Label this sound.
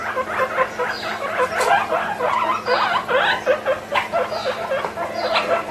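guinea pig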